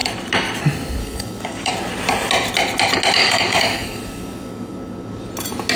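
Serrated kitchen knife sawing back and forth through a toasted egg-and-cheese sandwich on a plate, making crisp scraping and crunching clicks. They come in a quick run of strokes in the middle, pause briefly, then start again near the end.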